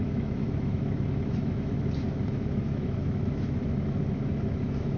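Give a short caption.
Cabin sound aboard a 2007 MCI D4500CL coach bus: its Caterpillar C13 ACERT diesel engine running at a steady pitch, an even drone with a low hum and no rise or fall in revs.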